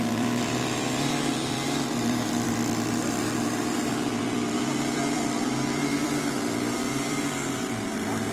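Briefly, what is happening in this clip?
Small model airplane engines running in flight, several notes overlapping and shifting in pitch.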